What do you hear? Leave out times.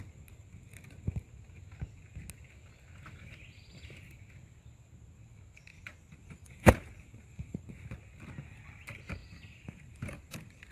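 Leaves and vine stems rustling and brushing against a handheld camera as it is moved through dense foliage, with scattered handling clicks and one sharper knock late on. A faint steady high-pitched drone runs underneath.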